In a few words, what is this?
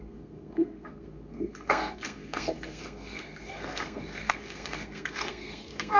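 paper money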